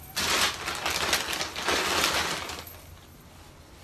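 Plastic packaging bag rustling and crinkling as it is handled, for about two and a half seconds, then stopping.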